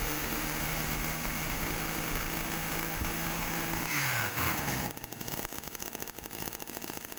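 Mitsubishi TL23 two-stroke brush-cutter engine held at high revs, then throttled back about three and a half seconds in and dropping to a rattly idle.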